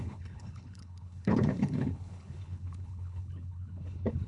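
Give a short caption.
Sounds aboard a small wooden fishing boat at sea: scattered knocks and handling clatter on the boat over a steady low hum.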